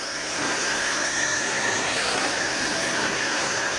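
Several RC oval racing trucks running flat out on the track, their motors and gears making a high whine that slides up and down in pitch as they pass.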